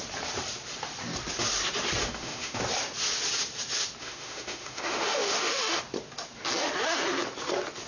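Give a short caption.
Handling noises as a keyboard is unpacked: a cardboard box and a zippered carry case being opened and moved, with rustling, scraping and light knocks in irregular bursts and quiet gaps between them.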